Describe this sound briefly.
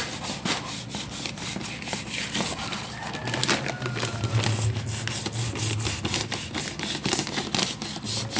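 Paper mailer envelope being cut and torn open with a sharp blade: a busy run of crinkling, scraping and tearing crackles.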